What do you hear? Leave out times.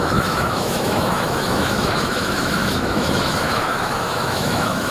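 Propane roofing torch burning at full flame, a loud, steady rush, as it heats a torch-down modified bitumen roll and the old roof surface to fuse them. The old surface is hard and dry, so it is being overheated until it melts to the new layer.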